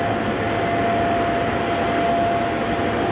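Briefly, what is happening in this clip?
Steady engine and airflow noise inside a jet aircraft's cockpit in flight.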